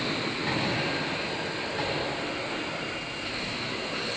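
WMTCNC VMC1580L vertical machining center milling a metal block under flood coolant. The cutting noise mixes with the coolant spray, and a steady high whine over it weakens slightly in the middle and comes back near the end.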